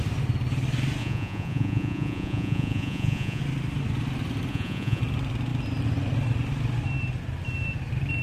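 Busy street traffic, with a steady low engine drone from motor vehicles. From about four and a half seconds in, a run of short high beeps comes about two a second.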